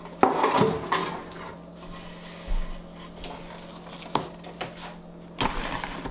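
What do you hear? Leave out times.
Kitchen handling noises: scattered knocks and light clatter on a granite countertop.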